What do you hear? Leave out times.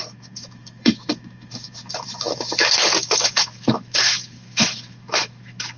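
A sealed trading-card hobby box being torn open by hand.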